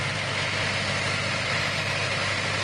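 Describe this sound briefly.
Tractor engine running steadily under work, with a low hum.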